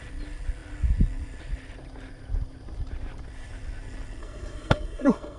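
Hardtail mountain bike rolling fast downhill over grass and dirt singletrack: tyre rumble with low thuds over bumps, and wind on the microphone. About four and a half seconds in, a sharp click is followed by a short falling squeal.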